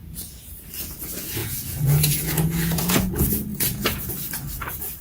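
Paper rustling and crinkling as pages of a paperback book are turned, with a soft low hum from about two seconds in lasting about two seconds.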